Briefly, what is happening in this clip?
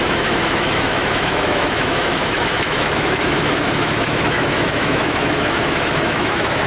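Heizohack drum wood chipper running under load, its drum chipping brushwood and crown material fed in by the crane, a steady, dense mechanical noise.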